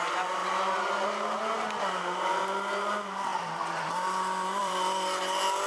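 Rally car engine running hard at high revs as the car comes through a corner. The pitch climbs a little, then drops about one and a half seconds in and dips again midway before climbing once more.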